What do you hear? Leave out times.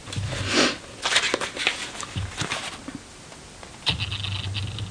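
Pages of a paperback manga volume being turned and handled: short paper rustles and soft ticks, scattered through.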